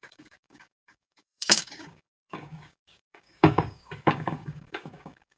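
Knocks and rattles from a plastic table fan and its wire guard being handled: faint ticks at first, a sharp knock about one and a half seconds in, then a run of irregular knocks and rattles.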